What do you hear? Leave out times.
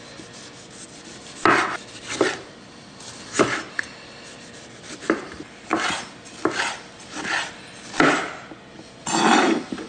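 Chef's knife slicing tomatoes on a wooden cutting board: an uneven series of cuts, each ending in a knock of the blade on the wood.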